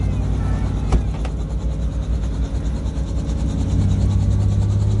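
Robinson R44 Raven I helicopter's piston engine and rotor running steadily on the ground, a deep even drone that grows a little stronger about four seconds in. A single sharp knock sounds about a second in.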